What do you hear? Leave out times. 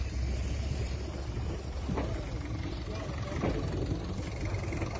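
Steady low rumble of wind and traffic on a phone microphone at the scene of a large building fire, with faint distant voices and a couple of short knocks.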